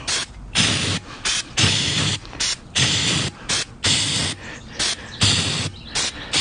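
Aerosol can of starting fluid spraying in a quick series of short bursts, about a dozen, some brief and some over half a second long. The ether is being sprayed into an ATV tire on its rim, to be ignited to seat the bead.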